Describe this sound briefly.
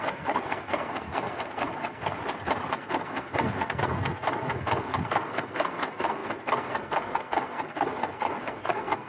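Electric chaff cutter chopping green fodder grass: the motor runs steadily while the blades cut the fed stalks in a rapid, even chatter of cuts.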